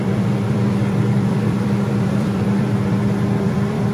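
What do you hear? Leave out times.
Steady hum of a fan motor over a soft, even hiss of garlic and onion frying in the grill pan.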